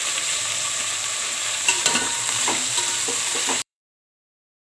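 Chopped vegetables sizzling in hot tempering oil in a metal pot, a steady frying hiss with a few knocks about two seconds in as more pieces drop in. The sound cuts off suddenly near the end.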